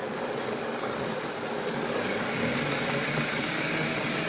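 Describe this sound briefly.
A single knock.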